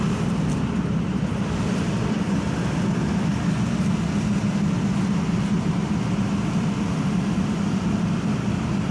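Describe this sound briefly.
Heavy construction machinery engine running steadily: an unbroken low drone that neither rises nor falls.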